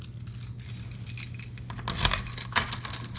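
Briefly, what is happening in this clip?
A ring of keys jangling as a key is worked into and turned in the brass cylinders of jimmy-proof rim deadlocks and a knob lock. The jingling comes in repeated clusters of sharp metallic clicks, over a steady low hum.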